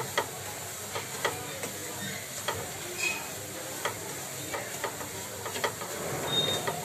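Wooden spatula stirring semolina roasting in ghee in a non-stick kadai: soft scraping with irregular light taps as the spatula knocks the pan.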